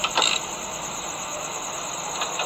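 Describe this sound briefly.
Ratchet wrench on a long extension clicking fast as a bolt on the radiator support is turned. It comes in two runs.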